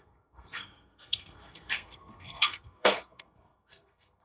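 Irregular metal clinks and scrapes of a wrench working flanged serrated stainless steel nuts onto the transmission mounting studs, with one short falling squeak about three seconds in, the loudest sound.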